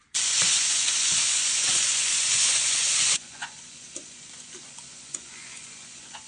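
Ground meat sizzling in a frying pan: a loud, even hiss for about three seconds that cuts off abruptly, then a quieter sizzle with a few light clicks.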